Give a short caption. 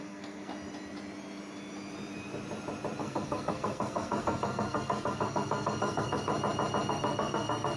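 Haier 7.5 kg front-loading washing machine spinning its drum in the final spin of a wool cycle.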